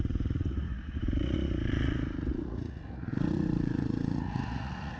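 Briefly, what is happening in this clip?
Quad ATV engine running under load in mud, revving up and down.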